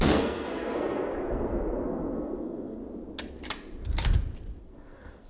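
A single hunting rifle shot, its report rolling away through the woods in a long echo. About three seconds later come a few quick sharp clicks and a clack, the rifle's action being worked for another round.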